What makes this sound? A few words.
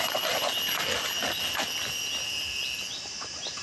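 footsteps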